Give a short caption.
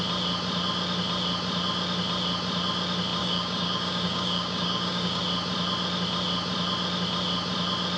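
A steady, unchanging hum with a high whine and hiss over it.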